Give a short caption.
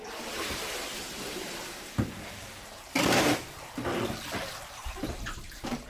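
Water sloshing and splashing in an ice-fishing hole as floating ice chunks are scooped out with a bucket, with two louder splashes.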